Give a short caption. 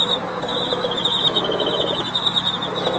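Frog chorus: low, rapidly pulsed croaking in long runs.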